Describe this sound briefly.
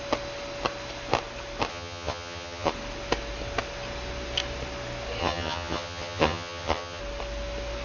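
Close-up chewing of crispy lechon liempo (roast pork belly).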